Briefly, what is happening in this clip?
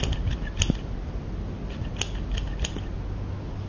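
Haircutting scissors snipping close to the microphone, in three short runs of quick snips.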